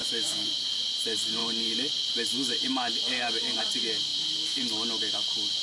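A steady, high-pitched insect drone that holds one pitch throughout, with a man's voice talking over it.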